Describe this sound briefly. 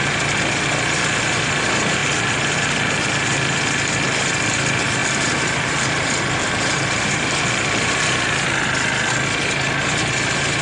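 Several ATV (quad bike) engines running steadily as they are ridden, a loud, unbroken engine drone with a faint higher whine over it.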